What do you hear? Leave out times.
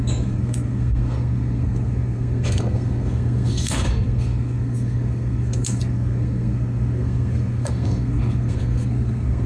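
Scattered soft rustles and light clicks of paper leaf stickers being handled and pressed onto a journal card, over a steady low hum.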